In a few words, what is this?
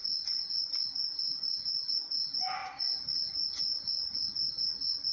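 insects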